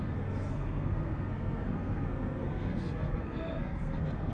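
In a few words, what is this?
car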